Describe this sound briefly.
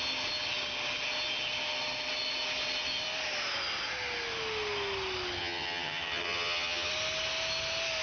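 Angle grinder cutting along a crack in concrete, opening it up: a steady whine over the gritty hiss of the blade in the concrete.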